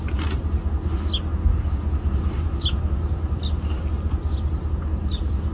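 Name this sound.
bird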